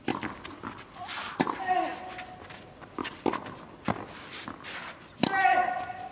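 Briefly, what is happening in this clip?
Tennis rally on a clay court.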